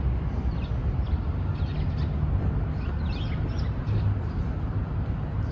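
Small birds chirping now and then, short high notes over a steady low outdoor rumble.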